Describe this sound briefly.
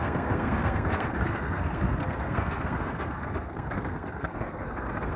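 Steady road and wind noise from a moving car: a continuous low rumble with no clear engine note.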